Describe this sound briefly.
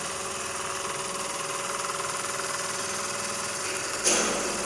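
Richpeace automatic template sewing machine running steadily, stitching while its gantry drives the clamped template, with a steady pitched mechanical hum.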